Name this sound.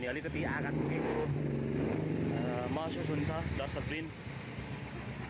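motorcycle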